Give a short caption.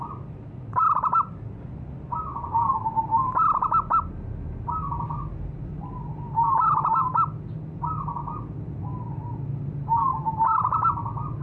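Zebra dove (perkutut) cooing loudly.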